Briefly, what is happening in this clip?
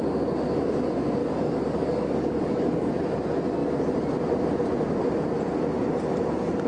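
Steady cabin roar of an Airbus A320 in flight, heard from a window seat over the wing: engine noise and airflow, with a steady hum running through it.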